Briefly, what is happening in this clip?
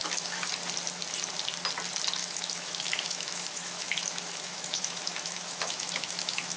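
Besan and potato pieces deep-frying in hot oil in a pan: a steady, dense sizzle full of fine crackles. A low steady hum runs underneath.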